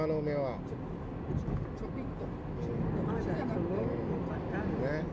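Steady engine and road rumble inside a moving car's cabin, with a voice speaking indistinctly during the first second and again around the middle.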